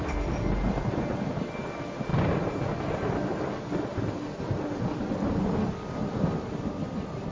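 Thunderstorm: thunder rumbling over steady rain, with a sudden louder roll of thunder about two seconds in.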